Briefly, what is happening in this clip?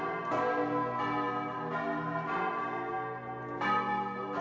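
The bells of the Cathedral of San Pietro in Bologna ringing together, close up from inside the bell chamber.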